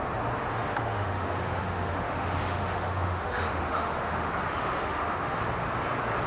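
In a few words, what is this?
ambience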